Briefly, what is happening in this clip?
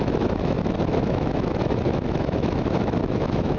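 Steady wind rush on the microphone of a motorcycle cruising at road speed, with the bike's engine and road noise underneath. It is unchanging throughout.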